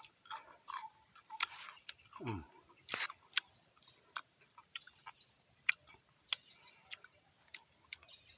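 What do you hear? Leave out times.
Steady high-pitched drone of insects, likely crickets, in the grass, with a few short falling "mm" hums from a man eating durian and scattered faint clicks.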